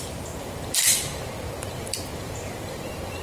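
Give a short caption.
Glock pistol dry-fired on dummy rounds: sharp single clicks of the striker falling and the trigger resetting, four in all.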